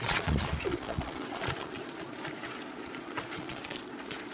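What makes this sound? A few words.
pigeon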